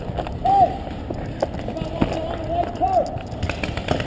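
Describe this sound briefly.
Distant shouted calls of voices, too far off to make out words, repeating throughout.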